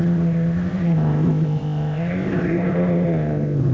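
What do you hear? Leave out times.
Kawasaki SX-R 1500 stand-up jet ski's four-stroke inline-four engine running under steady high throttle.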